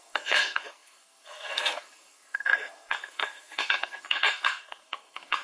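Clinks, knocks and rubbing as a drilled mounting plate and small metal parts are handled and set against each other. There is a sharp knock about half a second in, then a quick run of small clicks and clinks through the middle and latter part.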